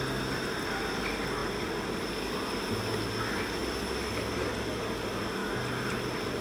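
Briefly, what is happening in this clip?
Oil sizzling in a frying pan on a camping-gas burner as sliced chilli fries.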